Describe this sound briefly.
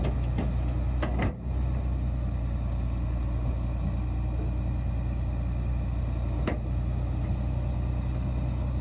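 Heavy dump truck's diesel engine running at steady high revs while the tipper body raises and the load of soil pours out, with a couple of sharp knocks.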